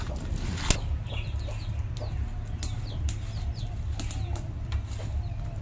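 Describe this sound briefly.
Dry sticks snapping and rustling as they are broken by hand and pushed into a stick fire that crackles under an iron wok, giving many sharp, irregular cracks.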